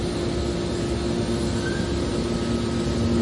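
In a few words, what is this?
hydraulic baler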